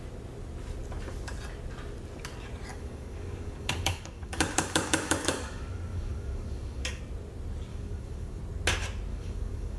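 Metal teaspoon clicking and tapping against the soap mold and its wire rack while spreading hot-process soap. There are a few single taps, and a quick run of about seven taps about three and a half to four and a half seconds in.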